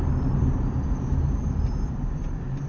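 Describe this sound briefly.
Inside the cab of a 2010 Honda Ridgeline on the move: the 3.5-litre V6 running under way with road noise, rising in pitch as it accelerates.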